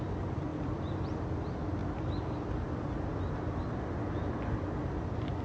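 Steady low city rumble, with faint, scattered bird chirps throughout.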